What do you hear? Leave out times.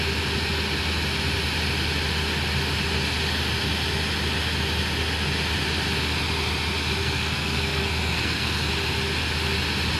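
Case harvester's diesel engine running at a steady speed, a constant heavy drone.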